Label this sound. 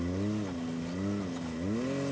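side-by-side engine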